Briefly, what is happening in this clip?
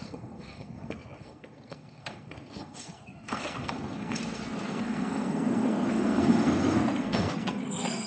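Heil automated side-loader garbage truck working a cart: the diesel runs while the arm lifts and dumps.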